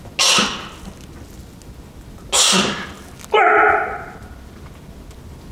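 A man exhaling sharply and forcefully with each rep of a barbell overhead press. There are hissing breaths about half a second and two and a half seconds in, then a strained, voiced grunt that falls in pitch at about three and a half seconds.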